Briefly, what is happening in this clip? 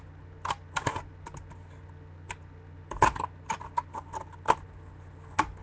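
Scissors cutting through a hard plastic cup: a string of irregular sharp snips and cracks of the plastic.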